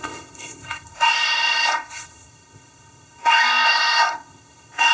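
Lacing motors of Nike Adapt Huarache self-lacing sneakers whirring as they pull the laces tight around the feet: three spells of a steady high whine, the first two under a second each and dropping in pitch as they cut off, the third starting about five seconds in. A light click comes right at the start.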